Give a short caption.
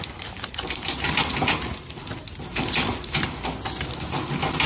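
A pet parrot foraging for seeds on a paper-lined cage floor: irregular light pecking taps and rustles, with a few louder knocks and clatters from the small seed cup it forages in.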